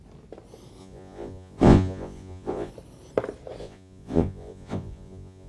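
A car door shutting with a single heavy thunk about one and a half seconds in, followed by a handful of lighter footsteps and knocks over the next three seconds.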